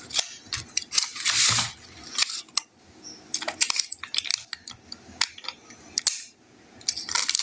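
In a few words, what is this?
foil and spoon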